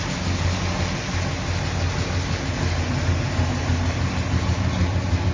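1966 Chevelle's V8 engine idling steadily, running nice and smooth with an even exhaust note that neither rises nor falls.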